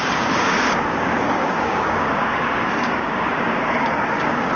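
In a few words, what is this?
jet airliner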